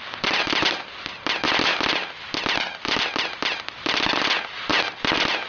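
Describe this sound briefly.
Epic Fireworks Crazy Crickets, a small gold-crackle ground fountain, going off: a dense, continuous crackle of many sharp little pops that swells and eases in clusters.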